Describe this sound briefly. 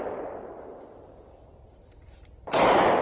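Pistol shots.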